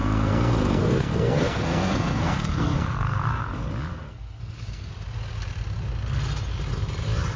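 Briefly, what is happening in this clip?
Off-road dirt bike engines revving up and down as bikes ride past.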